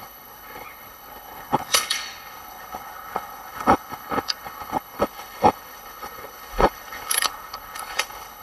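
A single shot from a Daystate Huntsman Safari PCP air rifle about one and a half seconds in: a sharp report with a second, smaller crack a fraction of a second later. Later come a faint click and, near the end, a few sharp clicks as the rifle's action is worked.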